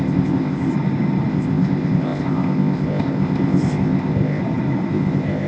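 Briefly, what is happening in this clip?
Steady cabin roar of a Boeing 757 on approach, heard from a window seat over the wing: engine and airflow noise with a faint, even whine on top.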